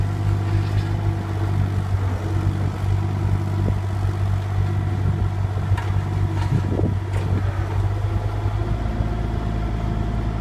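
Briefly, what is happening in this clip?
A Kobelco mini excavator's diesel engine runs steadily, with its hydraulics working as it levers itself onto a truck bed.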